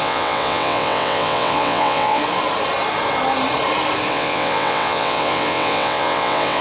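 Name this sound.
hair dryer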